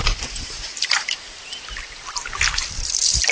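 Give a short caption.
Canoe paddle strokes: the blade splashing in and water dripping and trickling off it, in irregular bursts.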